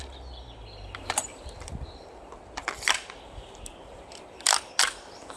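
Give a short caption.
Airsoft rifles firing: scattered single shots and rapid full-auto strings of sharp cracks.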